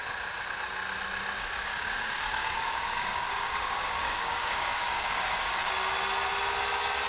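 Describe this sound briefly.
Homemade Bedini motor spinning up: a whir whose pitch climbs slowly as the rotor gathers speed, still a little slow.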